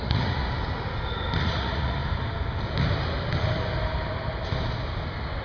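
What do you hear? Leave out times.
Basketballs bouncing on a hardwood gym floor and off the rim as jump shots are taken, a scatter of separate thuds throughout.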